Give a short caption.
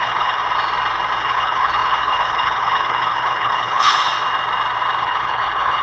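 SoundTraxx Tsunami2 decoder's ALCO RS-1 diesel engine sound playing through a model locomotive's small speaker as the model rolls slowly along the track.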